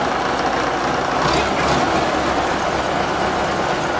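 Tractor diesel engine running steadily, swelling briefly about one and a half seconds in.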